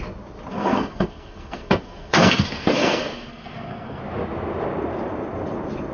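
AR-15 rifle in .223 Remington fired twice about half a second apart, each shot ringing off the concrete firing bay, with fainter sharp cracks before them.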